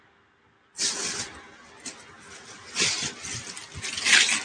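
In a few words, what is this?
plastic packaging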